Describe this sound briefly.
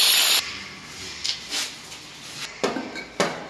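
Steel trowel scraping and spreading wet cement mortar over a marble slab and scooping mortar from a bucket: an irregular series of gritty scrapes and short knocks.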